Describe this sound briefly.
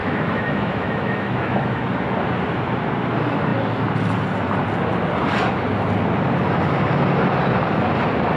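Road traffic on a street: cars and trucks driving past at low speed.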